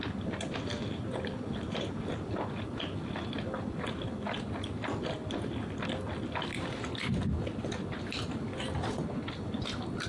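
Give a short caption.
Close-miked eating: chewing tteokbokki rice cakes, with many small wet mouth clicks and chopstick taps.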